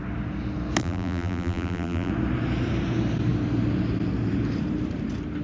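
A golf club strikes a teed-up ball with a single sharp crack about half a second in. A steady low engine drone runs underneath and swells a little in the middle.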